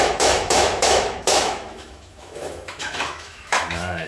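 Hammer striking the edge of a cement sheet: about five sharp blows, two to three a second, that stop after about a second and a half.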